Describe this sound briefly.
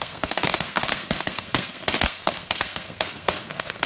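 Ground fountain fireworks spraying sparks: a steady hiss with a dense, irregular stream of sharp crackling pops.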